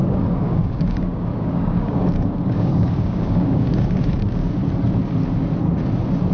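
Steady low rumble of road and tyre noise mixed with the engine of a Perodua Axia, heard inside the cabin at about 120 km/h on a rough road. A few light ticks sound through it.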